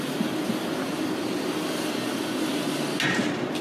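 Stainless-steel mixer housing sliding along the steel rails of a slide base, with small clicks and then a single sharp metal clank about three seconds in, as the housing reaches the end of its travel. A steady hum runs underneath.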